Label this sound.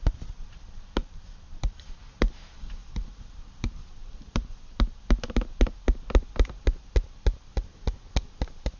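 tapping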